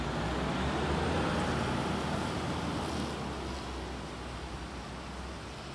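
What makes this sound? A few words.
fire truck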